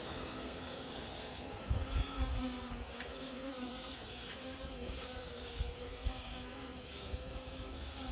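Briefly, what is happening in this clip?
Honeybees buzzing in flight around flowers.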